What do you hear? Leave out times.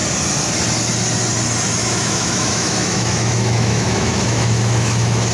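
Pressure washer running, its water jet hissing steadily against an air-conditioning condenser coil over a steady low hum.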